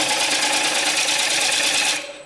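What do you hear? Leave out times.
A gouge cutting the outside of a natural-edge bowl blank spinning on a wood lathe, with a steady rapid pulsing as the tool meets the uneven blank.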